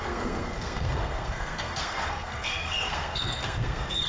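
Table tennis rally: the celluloid ball ticking off bats and table in quick strikes, with a few dull thumps and more ball clicks from other tables in play around the hall.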